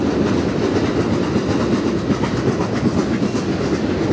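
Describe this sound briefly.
Freight train tank cars and covered hoppers rolling past at close range: a steady, loud rumble of steel wheels on rail with clickety-clack as the wheels cross rail joints.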